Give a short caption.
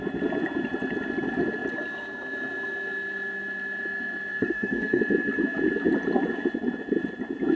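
Scuba diver's regulator exhaust bubbles, heard underwater.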